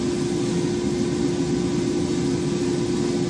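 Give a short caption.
Diedrich drum coffee roaster running early in a roast, with the beans turning in the drum before first crack. It makes a steady whirring hum with one constant tone.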